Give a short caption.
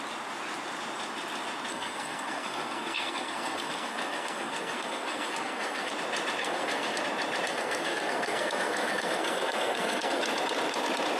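Ride-on miniature railway train approaching and rolling past, its wheels clicking rapidly over the rail joints and growing louder as the cars pass close.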